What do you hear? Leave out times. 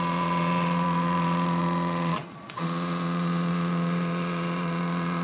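Connect Cadet CNC lathe's slide drive motors moving the carriage and cross slide: a steady electric hum with many overtones.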